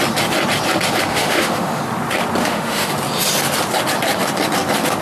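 Coarse sandpaper, about 60 to 80 grit, rubbed back and forth by hand over a pruned branch stub on a small bonsai's woody trunk, smoothing the nub down: quick rasping strokes with a brief pause about one and a half seconds in.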